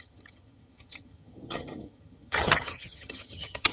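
Soft rustling and crinkling of a folded paper sticky note being picked up and unfolded, loudest about two and a half seconds in.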